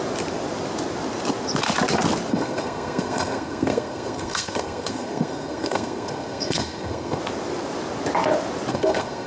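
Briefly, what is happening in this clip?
Dry branches being snapped by hand.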